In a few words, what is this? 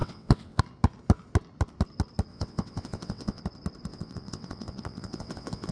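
basketball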